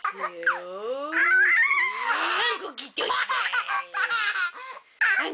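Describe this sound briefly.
Six-month-old baby babbling and laughing, his voice gliding up and down in pitch.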